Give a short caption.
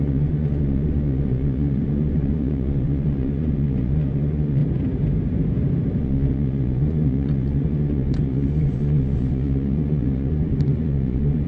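Airliner cabin noise during the descent: the engines and the rushing air heard from inside the passenger cabin as a steady, low-pitched noise with a constant hum.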